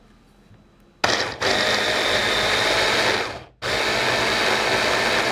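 Small electric chopper (blender bowl attachment) running in two bursts of about two and a half seconds each, with a short break between, its blades pureeing boiled carrots and onion.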